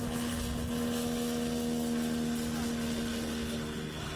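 Large-scale RC Bf 109 model's two-stroke petrol boxer twin engine and propeller at full throttle, a steady high drone through the take-off run and lift-off. The pitch drops near the end as the plane passes and climbs away.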